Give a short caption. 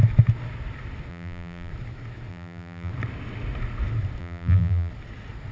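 Skis sliding and scraping over packed snow at speed, with wind rumbling on the camera microphone and occasional knocks from bumps in the run.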